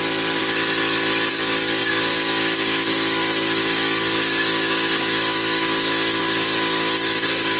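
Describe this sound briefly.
Pressure washer running steadily, a constant whine over the hiss of water spraying from its surface cleaner onto brick pavers.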